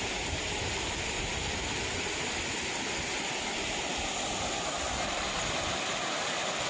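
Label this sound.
waterfall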